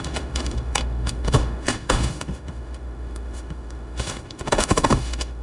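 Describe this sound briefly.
Computer keyboard typing in short irregular bursts of key clicks.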